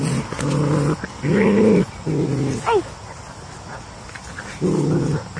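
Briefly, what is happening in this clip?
Goldendoodle puppy play-growling.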